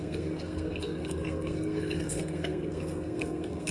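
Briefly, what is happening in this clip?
A person chewing food close to the microphone, with many small wet mouth clicks and smacks, over a steady low hum.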